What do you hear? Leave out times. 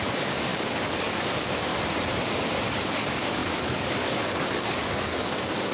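Waterfall pouring down a high rock face into a plunge pool: a steady, even rush of falling water.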